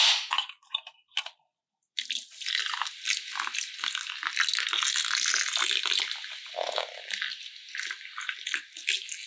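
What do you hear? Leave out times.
Clicks and taps of soda cans and bottles being handled.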